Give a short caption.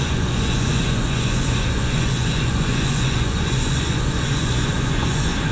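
Automotive paint spray gun hissing steadily as base coat is sprayed.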